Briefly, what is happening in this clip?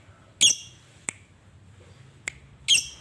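Caged lovebird giving about seven shrill, short chirps, each a quick downward-bending squeak.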